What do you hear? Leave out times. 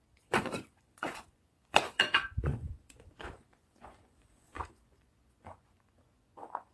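Footsteps on a rubble- and debris-covered floor.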